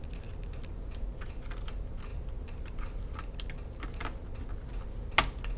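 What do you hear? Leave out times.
Small plastic and metal clicks and taps as a laptop RAM module is pressed into its slot on the motherboard and the board is handled.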